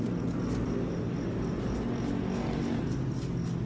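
An engine running steadily nearby, a continuous low hum that shifts slightly in pitch.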